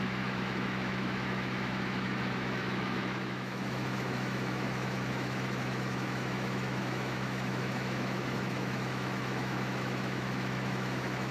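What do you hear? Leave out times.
Motor launch's engine running at a steady cruise, a constant low drone over the rush of water churning along the hull.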